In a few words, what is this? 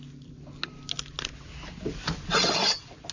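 trolling motor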